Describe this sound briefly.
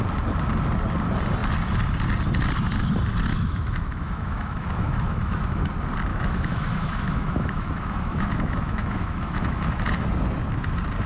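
Wind buffeting a handlebar-mounted GoPro's microphone on a road bike racing at about 25 to 28 mph: a loud, steady rumble, with a few sharp clicks along the way.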